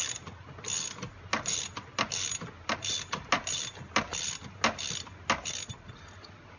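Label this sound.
ratchet wrench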